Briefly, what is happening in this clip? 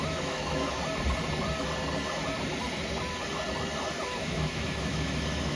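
Bambu Lab X1 Carbon 3D printer running a print at its Standard speed setting: the stepper motors whir in quick, shifting tones as the print head sweeps back and forth, over steady fan hiss.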